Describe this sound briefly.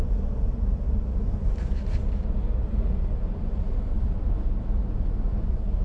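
Steady low rumble of a large car ferry's engines and hull as the ship gets under way, heard from inside the ship. A brief faint tone sounds late on.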